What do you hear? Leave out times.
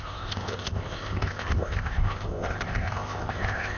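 A fat-tire mountain bike rolling fast over a dirt singletrack: wind rumble on the handlebar-mounted camera, knobby tyre noise, and frequent sharp clicks and knocks of the bike rattling over bumps.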